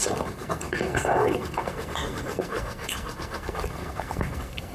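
Close-miked tongue licking honey off a glass plate: wet licking and smacking mouth sounds with many irregular short clicks.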